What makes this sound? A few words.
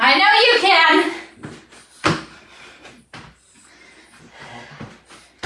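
burpee landings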